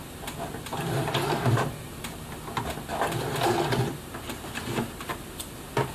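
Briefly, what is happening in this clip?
Brother FS60X computerised sewing machine stitching slowly through a thick multi-layer denim jeans hem, in short stop-start runs of a few stitches separated by pauses.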